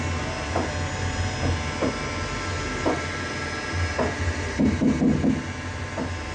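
Room background: a steady low hum with scattered light knocks and clicks about once a second, and a quick cluster of louder knocks about four and a half seconds in.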